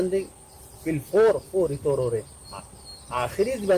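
A man speaking in short phrases, over a steady high-pitched chirring of insects such as crickets.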